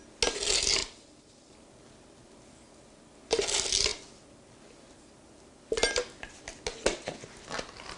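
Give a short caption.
Sugar being measured into a stainless steel saucepan with a metal measuring cup.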